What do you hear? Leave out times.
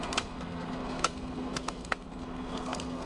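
A vehicle engine runs with a steady low drone while the overturned car is rolled onto its side by the towing crew.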